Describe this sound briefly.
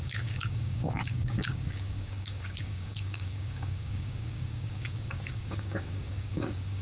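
Close-up mouth sounds of eating fried tilapia: chewing and biting, with sharp, irregular crunchy clicks from the crisp fried fish.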